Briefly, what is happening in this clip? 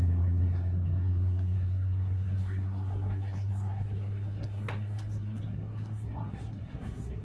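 Cabin noise of a Boeing 737-700 taxiing, its CFM56-7B engines near idle: a steady drone.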